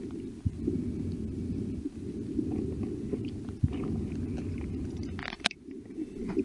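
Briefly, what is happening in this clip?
Muffled underwater rumble and water movement around a submerged camera, with scattered faint clicks and crackles.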